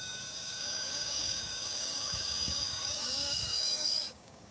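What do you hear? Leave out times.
RC rock crawler's 2500kv brushless motor and geared drivetrain whining at a high pitch under load as it crawls.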